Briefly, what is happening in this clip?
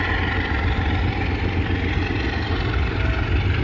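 GE diesel-electric freight locomotive running under power as it approaches, a steady low rumble. Dark exhaust smoke from the lead unit shows the engine working hard.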